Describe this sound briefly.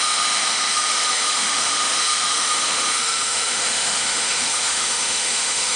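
Band saw running and cutting through a plastic cutting board: a steady saw noise with the blade cutting the plastic.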